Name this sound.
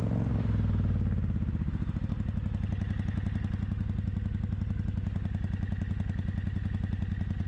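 motorcycle engine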